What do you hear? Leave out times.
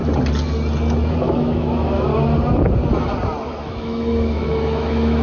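Diesel engine of a 30-tonne excavator running steadily under hydraulic load as its grab handles a pine log.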